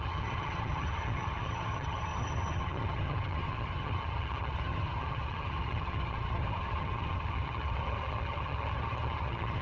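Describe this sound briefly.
Motorcycle riding noise: engine and a deep wind rumble on the microphone while moving in city traffic.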